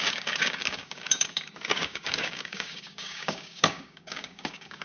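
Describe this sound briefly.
Clear plastic packaging bags crinkling and rustling as they are opened and the parts are pulled out, with a few sharp clicks in between.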